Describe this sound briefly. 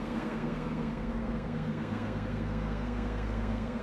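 Waves breaking and washing up a pebble shore, a steady rushing noise, with a steady low humming drone running under it.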